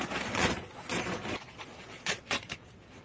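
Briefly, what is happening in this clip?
Kindling and dry wood chips being handled and packed into a wood stove's firebox through the round opening in its cast-iron top plate: irregular rustling with light wooden clatters and knocks.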